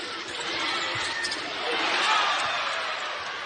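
Basketball dribbled on a hardwood court over arena crowd noise that swells about one and a half seconds in and then eases off.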